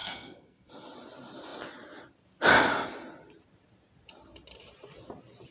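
A man breathing close to a clip-on microphone, with one louder, sharp exhale about two and a half seconds in, followed by faint clicks and rustles.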